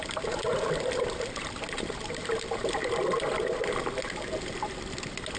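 Underwater ambience picked up by a submerged camera: a muffled, wavering water noise with scattered faint clicks.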